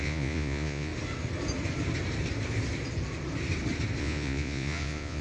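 BTPN petroleum tank wagons rolling past on steel rails: a steady rumble and rattle of wheels and bogies.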